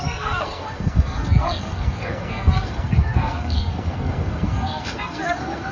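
Outdoor street ambience of bystanders talking at a distance, with irregular low thumps of footsteps and handling on a phone microphone as it is carried along.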